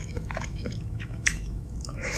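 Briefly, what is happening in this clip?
Close-miked chewing of creamy pasta with chicken: wet mouth clicks and smacks throughout.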